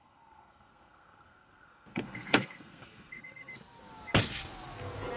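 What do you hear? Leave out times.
A Honda SUV's side door.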